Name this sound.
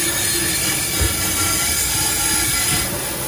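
refrigeration equipment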